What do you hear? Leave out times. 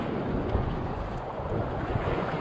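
River rapids rushing around an inflatable canoe, with wind buffeting the microphone.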